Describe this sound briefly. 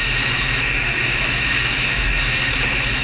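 Steady hiss of background noise with a low hum underneath, no distinct sound from the crochet work.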